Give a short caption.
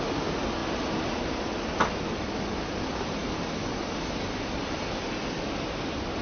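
Steady, even hiss of the location recording during a silent take.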